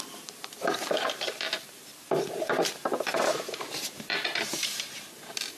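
Beyblade top parts and a plastic launcher handled on a wooden table: scattered clicks, taps and light clatter of metal and plastic pieces as a top is taken apart and set down, in several short clusters.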